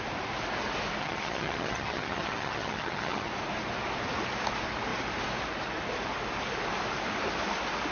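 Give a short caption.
Steady rushing of the Wallkill River in flood, running high and fast.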